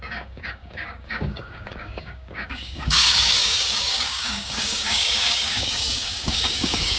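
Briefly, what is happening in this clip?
A few light steps on stony ground.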